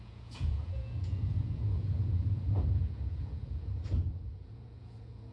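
Low rumble inside a Seibu 2000 series electric train. The rumble swells louder for about three and a half seconds between two sharp knocks.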